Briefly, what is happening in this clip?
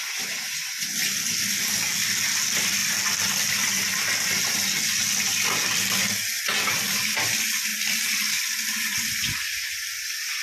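Food sizzling in hot cooking oil in a pan: a steady hiss with a low hum underneath through most of it.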